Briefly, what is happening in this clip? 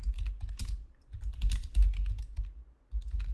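Typing on a computer keyboard: quick runs of keystrokes.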